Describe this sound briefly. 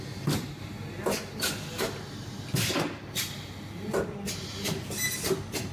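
An automatic commutator armature welding machine running.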